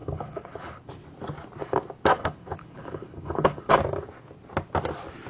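Small flathead screwdriver scraping and clicking against the seam of a Fleshlight Launch's snap-together plastic case as it is pried along the sides, with several sharp clicks spread through.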